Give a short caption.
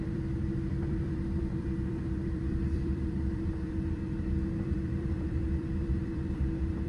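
Cabin noise of a Boeing 787-8 airliner taxiing: a steady low rumble from the engines at taxi power and the ride over the taxiway, under a constant hum.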